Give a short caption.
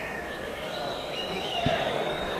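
A quiet lull in the boxing-venue background.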